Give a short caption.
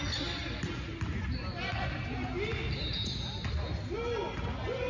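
Basketball game in a large gym hall: a basketball bouncing on the hardwood floor as it is dribbled, with repeated short knocks throughout, and players calling out to one another.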